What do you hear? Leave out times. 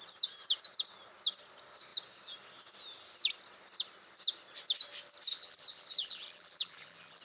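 Male saffron finch singing.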